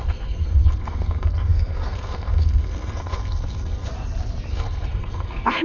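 Footsteps crunching on gravel, a run of short irregular steps, over a steady low rumble.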